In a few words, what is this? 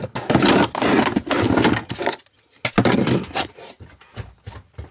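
footsteps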